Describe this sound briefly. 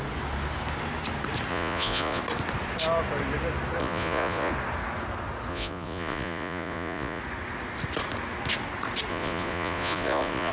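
Tennis balls struck by racket strings.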